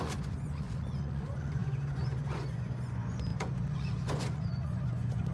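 Electric drive motor of a Vaterra Ascender RC crawler whining steadily as the truck creeps along. A few sharp knocks come at uneven intervals.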